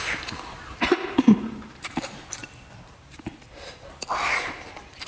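Close-up eating sounds: a person taking in mouthfuls of rice and glass noodles, with a hissing slurp or draw of breath at the start and another about four seconds in, and a few sharp clicks about a second in.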